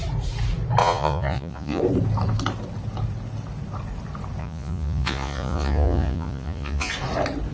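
Metal ladle stirring pork ribs and taro in an aluminium soup pot, scraping and clinking against the pot, with two sharp clinks in the second half, over a low steady hum.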